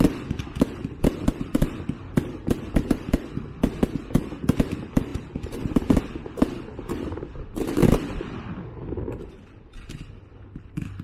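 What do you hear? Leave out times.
Fireworks display: a rapid, continuous barrage of bangs and crackling bursts.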